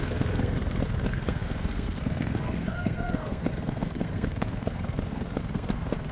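Trials motorcycle engines idling, a steady low running sound, with faint voices in the background.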